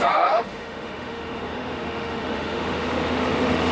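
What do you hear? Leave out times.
Cab noise of a 2005 Country Coach Inspire diesel motorhome driving at highway speed: steady road and tyre noise with a low steady hum.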